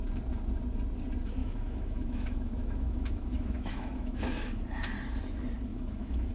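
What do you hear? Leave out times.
Wood fire crackling with sharp ticks over a steady low hiss, under a flat pan of baking flatbread.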